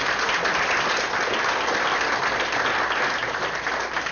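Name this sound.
applause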